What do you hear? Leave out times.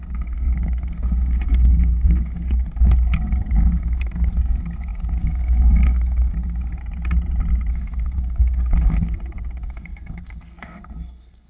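Mountain bike rolling over a rough dirt trail, heard through a bike- or helmet-mounted action camera: heavy wind noise on the microphone with frequent knocks and rattles as the bike hits bumps.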